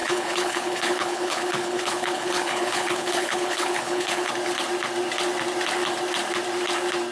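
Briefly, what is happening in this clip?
Industrial sewing machine stitching upholstery material over foam and thin cardboard, with a faint motor hum under the needle's clicking strokes. It starts with a few single stitches, runs into a steady stream of even clicks.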